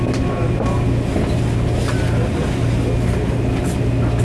Shanhua, Tainan - On the train
善化區 (Shanhua), 台南市 (Tainan City), 中華民國, 1 February 2012